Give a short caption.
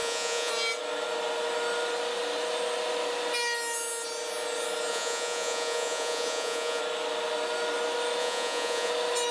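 Benchtop thickness planer running with a steady motor whine while its cutterhead planes thin mahogany strips.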